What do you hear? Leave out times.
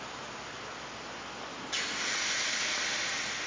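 Steady running noise from a stopped NJ Transit passenger train.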